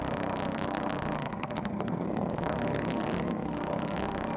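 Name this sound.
go-kart engine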